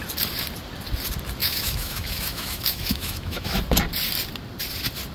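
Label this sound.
footsteps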